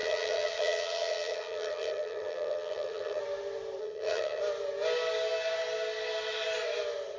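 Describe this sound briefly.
Tweetsie Railroad #12, a 4-6-0 steam locomotive, blowing its steam whistle as it passes.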